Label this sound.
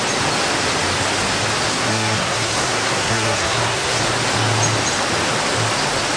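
sizzling pan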